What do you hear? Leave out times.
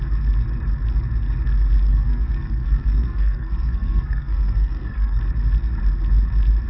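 Steady wind rumble on the camera's microphone, mixed with the rolling noise of a fatbike's wide tyres on packed snow, while riding at speed.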